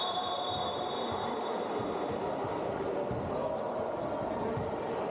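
Basketball bouncing on a hardwood sports-hall floor, with a high whistle tone at the start that fades away, over a steady murmur of voices in a large echoing hall.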